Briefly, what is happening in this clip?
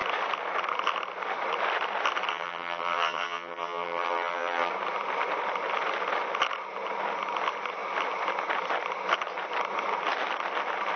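Riding noise picked up by a camera mounted on a moving road bike: a steady rush of tyres on asphalt and passing air, with small clicks and rattles from bumps in the road.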